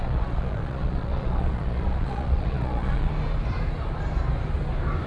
Sec., Neihu Rd., Taipei City - Festival
Walking along the lake, Very many people in the park, Distance came the sound of fireworks, Footsteps
Please turn up the volume a little. Binaural recordings, Sony PCM D100+ Soundman OKM II
Taipei City, Taiwan, April 2014